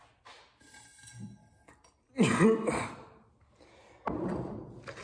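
A man coughing and clearing his throat, in two loud bouts about two seconds apart.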